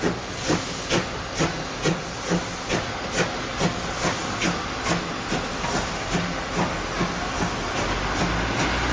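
CK124 steam locomotive working hard as it moves off, its exhaust chuffing in a steady beat about twice a second over a constant hiss of steam. The chuffs grow fainter over the last few seconds as a steady low rumble rises.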